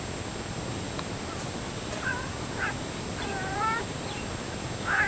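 A cat giving four short meows. The longest, wavering one comes near the middle and the loudest near the end.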